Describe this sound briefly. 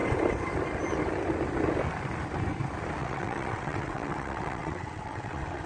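Motorcycle engine running as the bike is ridden, over a steady low rumble.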